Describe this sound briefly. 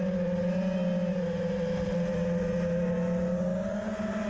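Electric motors and propellers of a radio-controlled aircraft, heard from on board.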